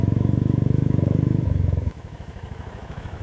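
Royal Enfield Bullet motorcycle's single-cylinder engine running with an even, fast beat, then dropping much quieter a little over one and a half seconds in.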